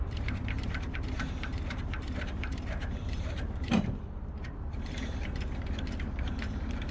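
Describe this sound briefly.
Pickup truck engine running at low speed as the truck drives and backs up to a trailer.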